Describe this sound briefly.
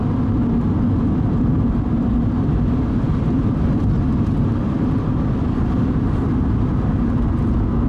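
Car driving along at a steady speed: continuous road and engine noise with a steady low hum, unchanging throughout.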